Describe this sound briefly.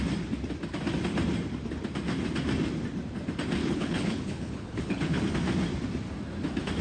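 Freight train cars (tank cars and boxcars) rolling past at close range.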